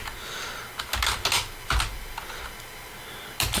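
Computer keyboard being typed on: a handful of separate, unevenly spaced keystrokes as a short command is finished and entered.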